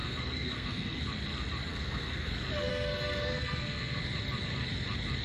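Steady street traffic rumble, with a distant vehicle horn sounding once for under a second, about three seconds in. A faint, regular chirping repeats in the background.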